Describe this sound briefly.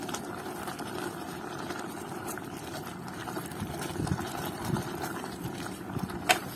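Pot of beef om stew simmering, with steady bubbling and a few faint clicks.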